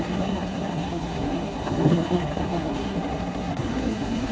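A small motor running steadily with a low hum, a little louder for a moment about two seconds in.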